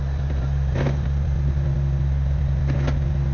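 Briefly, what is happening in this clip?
Kubota KX057-5 mini excavator's diesel engine running at a steady speed.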